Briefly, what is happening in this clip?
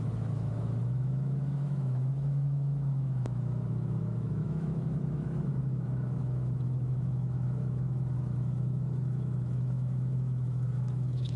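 A vehicle engine running steadily on a trail, its pitch stepping up and down several times as the revs change.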